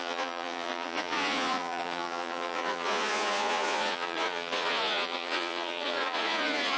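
1970s Formula 1 racing engines at high revs. Several engine notes overlap, each rising and falling in pitch as the cars pass and change gear.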